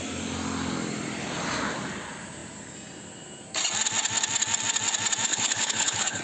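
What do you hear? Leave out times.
Electric starter cranking a Hero Splendor iSmart's single-cylinder engine with its spark plug out: a steady whir.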